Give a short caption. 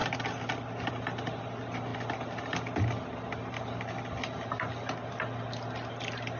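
Scattered small drips, taps and clicks as a soaked wig is lifted and handled over a pan of dye water, over a low steady hum.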